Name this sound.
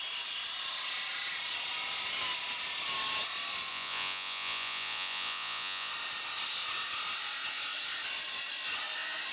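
power tool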